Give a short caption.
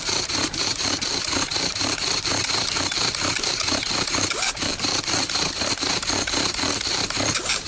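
Bow drill for friction fire: the bow is sawed rapidly back and forth, its cord turning a wooden spindle that grinds in a bark hearth, in an even rhythm of rubbing strokes.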